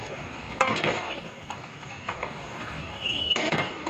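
A long metal ladle stirring thick mutton gravy in a large metal biryani pot, with several irregular scrapes and clunks of the ladle against the food and pot.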